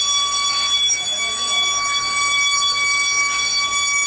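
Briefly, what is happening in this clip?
A steady high-pitched machine whine from the foundry runs throughout, with irregular metallic clanks and knocks as an iron rod is jabbed into burning scrap metal at the furnace.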